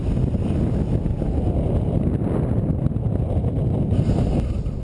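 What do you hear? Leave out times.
Wind rushing and buffeting over the microphone of a helmet or harness camera during a fast speed-wing flight, a dense low rumble.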